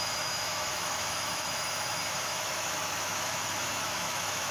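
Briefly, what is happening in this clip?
Motorized dog grooming brush (Auto Dog Brush) running with suction through its attached vacuum hose as it is worked through a Rough Collie's long coat. It makes a steady rushing hum with a thin high whine and never cuts out.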